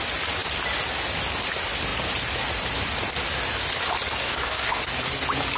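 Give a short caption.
Hands washing roots in a metal bowl of muddy water.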